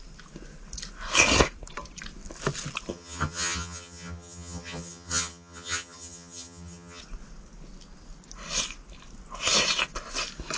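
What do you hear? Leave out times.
People eating a home-cooked rice meal: chewing, with many short clicks and knocks of food and plates.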